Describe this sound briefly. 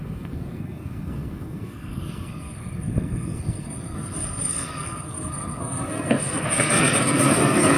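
CARF Ultra Flash RC sports jet's Kingtech K-140 turbine flying past.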